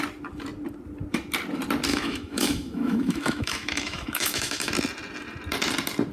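Plastic LEGO pieces of a homemade coin-operated LEGO machine clicking and knocking as they are handled, with two quick runs of rapid clicking in the second half.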